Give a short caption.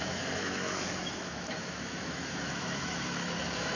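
Kobelco SK76 mini excavator's diesel engine running, with road traffic passing close by.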